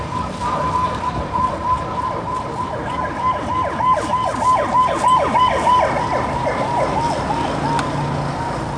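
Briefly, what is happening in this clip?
A siren in the street.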